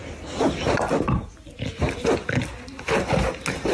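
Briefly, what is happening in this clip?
Short, irregular noises from an English bulldog mouthing a plush toy.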